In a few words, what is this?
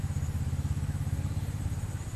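engine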